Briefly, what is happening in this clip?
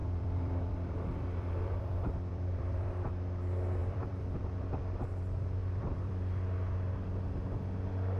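Outboard motor pushing a jon boat at cruising speed: a steady, even engine hum, with the wash of the wake churning behind the stern.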